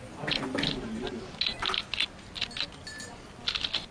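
Typing on a computer keyboard: quick, irregular runs of keystrokes.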